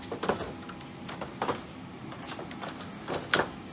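Wooden 2x4 sawhorses knocking and clattering as they are handled and stacked on top of each other: several sharp wood-on-wood knocks, over a steady low hum.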